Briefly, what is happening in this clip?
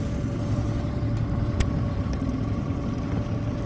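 Boat motor running steadily at low speed: a low hum with a faint steady whine above it, and a few light clicks.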